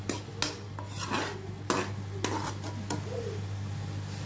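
A metal slotted spoon stirring wet vermicelli and potatoes in a metal kadai, scraping and knocking against the pan in irregular strokes.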